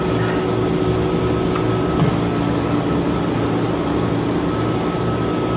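Steady mechanical hum, like a fan or air conditioner running, with a single short click about two seconds in.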